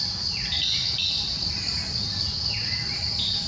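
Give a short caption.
Steady high-pitched drone of insects.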